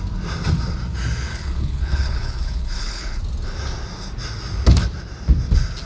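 Dirt jump bike being ridden, heard through the rider's camera microphone: rumbling tyre and wind noise with hiss that swells and fades. There are two sharp thumps, about four and a half seconds in and again about half a second later.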